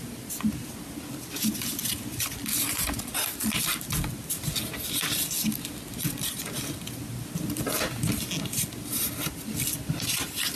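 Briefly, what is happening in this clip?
Origami paper being folded and creased by hand: faint, irregular crinkling and rustling, with short crisp clicks as the folds are pressed flat.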